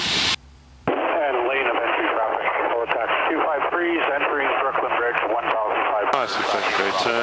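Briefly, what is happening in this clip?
Voice chatter over a Cessna 172's aircraft radio, heard through the headset intercom: short bursts of voice.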